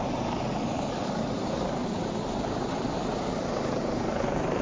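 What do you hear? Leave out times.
Helicopter hovering overhead: a steady, dense rotor and engine noise, with a thin high whine running through it.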